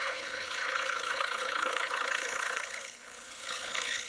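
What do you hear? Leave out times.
DeWalt scroll saw running.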